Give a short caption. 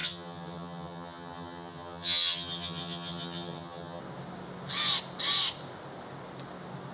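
Steller's jay giving harsh calls.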